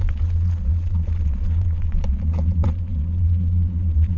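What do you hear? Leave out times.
Riding noise on an action camera mounted on a mountain bike on a gravel trail: a steady low rumble from wind on the microphone and tyres rolling over gravel. Scattered small clicks and rattles run through it.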